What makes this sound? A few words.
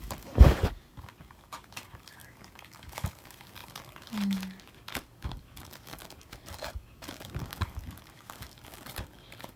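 packaging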